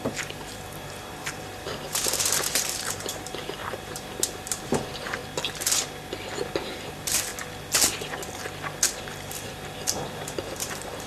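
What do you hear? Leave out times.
Close-miked chewing and mouth sounds of a man eating jollof rice by hand: scattered wet smacks and crunches throughout.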